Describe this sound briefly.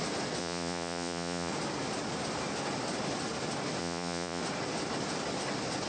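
Shuttleless looms weaving terry towels, running at full speed with a loud, steady, dense mechanical clatter.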